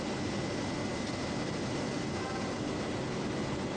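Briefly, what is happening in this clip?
Textile factory machinery running.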